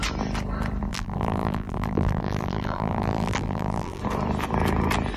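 Ginger kitten purring steadily and faintly, a low pulsing rumble, with soft scattered clicks over it.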